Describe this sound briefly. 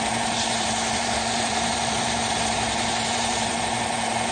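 Belt sander running steadily at a constant pitch while a small plastic pipe fitting is held against the belt to shave its nubs down.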